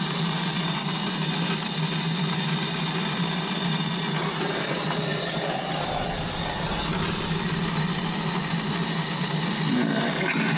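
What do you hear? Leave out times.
Hand-held soldering torch burning with a steady hiss while it heats a copper pipe fitting being soldered.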